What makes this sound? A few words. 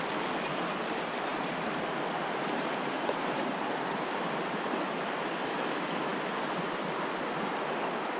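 stream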